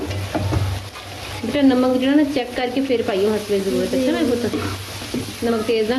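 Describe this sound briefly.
Metal spoon stirring and scraping diced potatoes, chicken and shredded cabbage around a metal pot over a steady sizzle of frying.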